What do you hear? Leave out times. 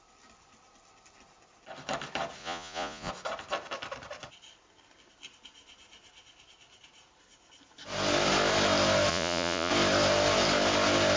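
A cotton swab scrubs the small window rims of a vintage lighter body in quick rubbing strokes, in two spells.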